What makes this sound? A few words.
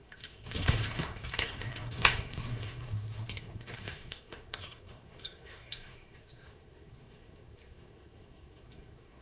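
snack bag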